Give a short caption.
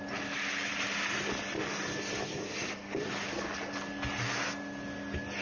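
Numatic Hetty cylinder vacuum cleaner running, with a steady high motor whine.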